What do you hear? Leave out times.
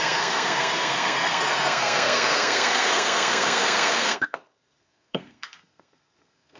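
Hydrogen-oxygen torch running with a loud, steady hiss as it heats a nickel ball red hot.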